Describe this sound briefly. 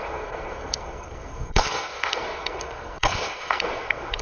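Handgun shots fired from a seated position on an outdoor range.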